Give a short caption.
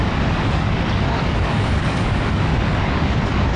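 The Rhine Falls, a large waterfall: a steady, unbroken rush of falling water, heaviest in the low range. A few faint, short, high chirps sound over it.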